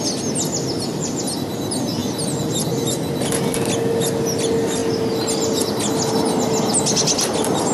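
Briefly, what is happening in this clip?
Small garden birds chirping and twittering in many quick, high calls over a steady outdoor background hiss.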